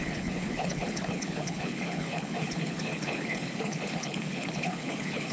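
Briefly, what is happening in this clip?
Water lapping and trickling gently against the side of a small fishing boat, with scattered faint drips and ticks.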